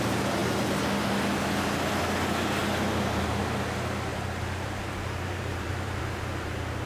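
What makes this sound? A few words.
car engine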